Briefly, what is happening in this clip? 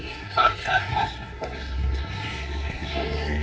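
Birds calling.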